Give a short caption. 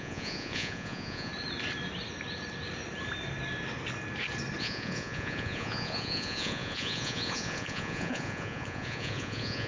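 Birds chirping off and on, short calls that rise and fall in pitch, over steady background noise with a few scattered clicks.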